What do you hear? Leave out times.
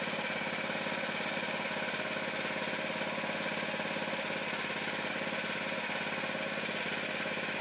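Harley-Davidson XR750's air-cooled V-twin race engine running steadily at a fast idle.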